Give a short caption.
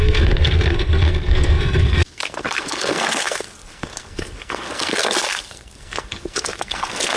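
Skid steer engine running steadily while its bucket pours out water and mud with a sloshing splash.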